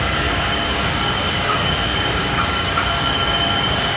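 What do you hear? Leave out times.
Steady drone of ship's engines and machinery on the water, with constant high-pitched whines over a low rumble.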